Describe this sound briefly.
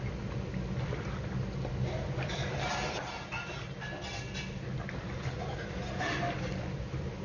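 Wet chicken pieces squelching and scraping as a large batch is turned in a big pot with a wooden paddle, over a steady low hum.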